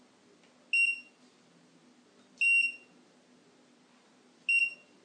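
HT AC F220 soldering station's built-in buzzer giving three short, high beeps, roughly two seconds apart, as its front-panel controls are operated.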